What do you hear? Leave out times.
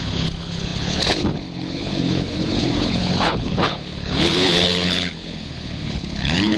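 Suzuki RM-Z450 four-stroke single-cylinder motocross engine, heard from the rider's helmet, revving hard and letting off again and again.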